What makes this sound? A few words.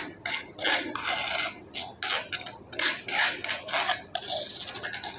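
spoon scraping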